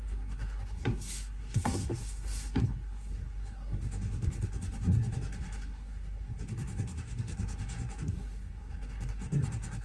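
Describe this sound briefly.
Black Leo&Leo Carbon Line wax-core colored pencil rubbing on paper in short strokes, filling in a small area under a little pressure. Faint.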